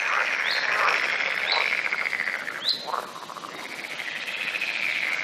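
A chorus of frogs calling, a steady rapidly pulsing sound. A few short, sharp rising chirps come through it about once a second.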